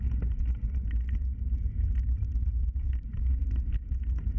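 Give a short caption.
Steady low rumble of wind on the microphone with road noise and rattle from a bicycle riding along a canal towpath.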